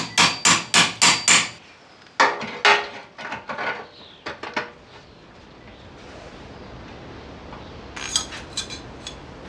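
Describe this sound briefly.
Hammer striking a steel strip clamped in a bench vise.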